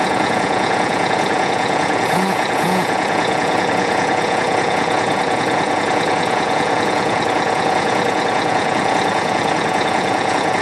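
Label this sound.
truck engine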